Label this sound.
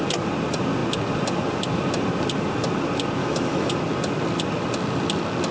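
turn signal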